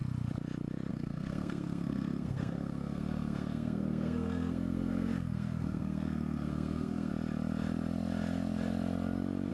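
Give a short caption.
Small single-cylinder trail motorcycle engine pulling along a muddy lane. Its note rises and falls with the throttle, with several brief dips as the throttle is eased off.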